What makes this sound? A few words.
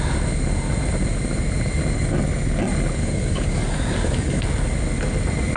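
labware handling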